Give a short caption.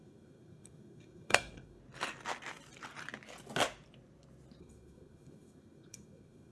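Hands handling tools and bits on a workbench.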